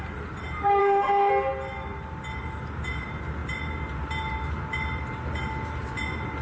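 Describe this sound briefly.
Diesel locomotive rolling slowly into the station, its engine rumbling low.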